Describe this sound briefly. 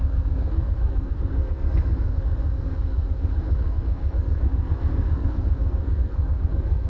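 Steady low rumble of a stationary Amtrak Superliner train at the platform, unchanging throughout.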